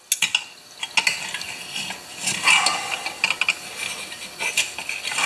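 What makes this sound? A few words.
recoil starter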